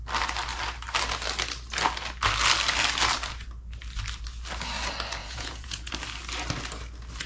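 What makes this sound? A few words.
plastic bag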